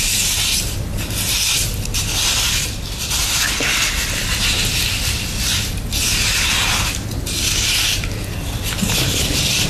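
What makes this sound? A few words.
scrub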